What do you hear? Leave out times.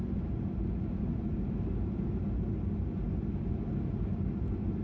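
Cabin noise of a Boeing 737-700 rolling on the ground after landing: a loud, steady rumble from its CFM56 jet engines and the airframe.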